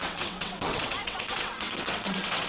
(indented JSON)
{
  "title": "白沙屯, 苗栗縣通霄鎮 - Matsu Pilgrimage Procession",
  "date": "2017-03-09 12:41:00",
  "description": "Matsu Pilgrimage Procession, Crowded crowd, Fireworks and firecrackers sound",
  "latitude": "24.56",
  "longitude": "120.71",
  "altitude": "10",
  "timezone": "Asia/Taipei"
}